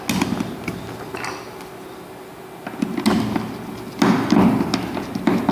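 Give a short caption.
Scattered metal clicks, taps and knocks as a metal cover plate is seated on a surface-mounted electrical box and a screwdriver works its fixing screw.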